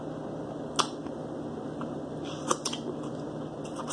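Close-miked eating sounds of a person eating shrimp with her fingers: a few sharp, wet mouth smacks and clicks, one about a second in, a pair near three seconds, and a cluster near the end.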